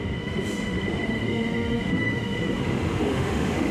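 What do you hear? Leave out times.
Southeastern Class 375 electric multiple unit running along the platform, its wheels and running gear rumbling under a steady high whine.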